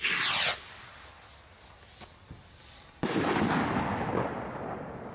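Consumer firework rocket (Luna Rocket) launching with a short whoosh that falls in pitch. About three seconds later it bursts with a sharp bang, followed by crackling sparks that fade over about two seconds.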